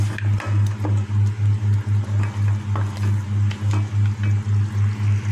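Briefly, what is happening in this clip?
A wooden spoon stirs and scrapes through mutton curry in a metal pot while the gravy sizzles on the heat, with repeated knocks of the spoon against the pot.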